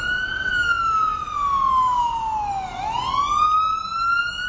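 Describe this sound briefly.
Emergency vehicle siren wailing over street noise. It rises slowly, falls.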